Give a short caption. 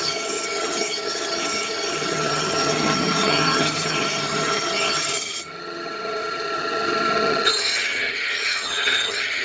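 A small bench grinder's wheel grinding the edge of a forged iron axe head.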